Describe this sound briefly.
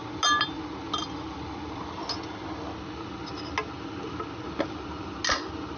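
Stainless steel mesh tea infuser, metal tea tin and a Pyrex glass measuring cup being handled on a stone counter: about a dozen short, scattered clinks and taps of metal and glass. A steady low hum sits underneath.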